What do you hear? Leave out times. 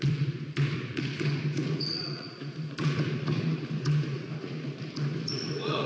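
A basketball bouncing again and again on a hardwood gym floor, with short high sneaker squeaks, in a large reverberant gymnasium.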